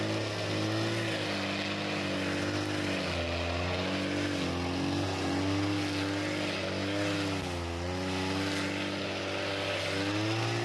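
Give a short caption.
Backpack brush cutter's small petrol engine running hard, its pitch dipping and recovering again and again as it cuts through thick, tall grass.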